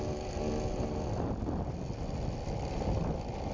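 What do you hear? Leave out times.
Homelite 33cc two-stroke chainsaw engine driving a bicycle through a friction roller on the tyre, running flat out under load, its pitch wavering a little, with wind rushing over the microphone.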